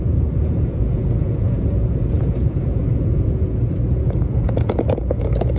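A DAF semi-truck cruising on the highway, heard inside the cab as a steady low rumble of engine and road. About four and a half seconds in there is a brief run of sharp clicks.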